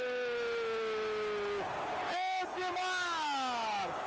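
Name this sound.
commentator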